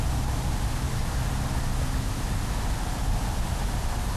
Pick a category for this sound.
Soundscapes > Nature